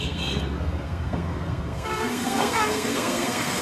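Metal lathe running with its chuck spinning, a steady low hum with a brief high whine near the start. About halfway the sound changes suddenly to a brighter workshop noise with a voice in the background.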